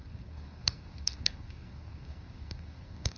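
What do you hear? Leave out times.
Scattered small, sharp plastic clicks and taps, about ten of them, as a strap's plastic buckle clip is handled and snapped into place, over a faint low hum.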